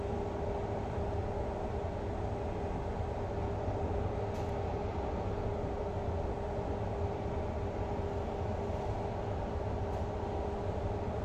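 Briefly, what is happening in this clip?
Cabin noise of a Kawasaki-CRRC Qingdao Sifang CT251 metro train running at steady speed through a tunnel.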